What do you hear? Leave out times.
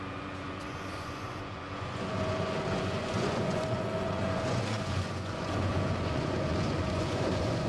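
Heavy harvest machinery running steadily, with a constant whine over a low rumble.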